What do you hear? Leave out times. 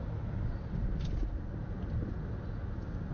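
Steady low road and engine rumble inside a car's cabin while driving at highway speed.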